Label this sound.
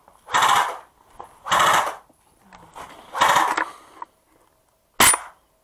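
airsoft rifle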